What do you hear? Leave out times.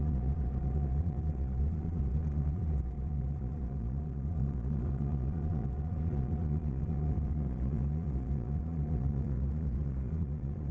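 Cabin noise inside an Embraer E-190 jet airliner descending on approach: its wing-mounted GE CF34 turbofans and the airflow make a steady low rumble with a constant hum running through it.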